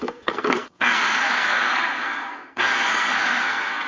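Electric food processor pulsed twice, its motor and blade running about a second and a half each time, then stopping abruptly. It is blending a batch of basil pesto in the final pulses after the Parmesan goes in.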